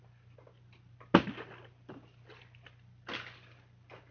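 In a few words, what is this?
impact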